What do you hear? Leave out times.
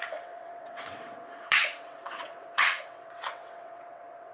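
Typing on a Razer BlackWidow Lite mechanical keyboard with orange switches: short quick runs of key clicks.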